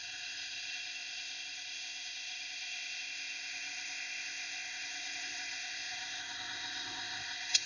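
Omorc professional dog grooming clippers with a 24-volt motor, running with a steady, even hum, then switched off with a click near the end.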